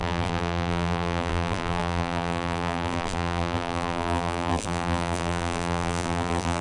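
Wind buffeting the microphone in a steady, heavy rush. A few sharp clicks from the trekking poles and footsteps of a hiker walking past come through it, the strongest about four and a half seconds in.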